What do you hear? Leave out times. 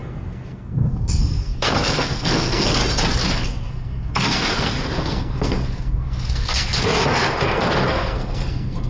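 Metal wire shelving racks clattering and scraping as they are handled and dropped, in irregular bursts, over a steady low hum.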